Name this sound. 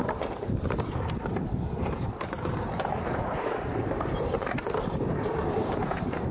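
skateboard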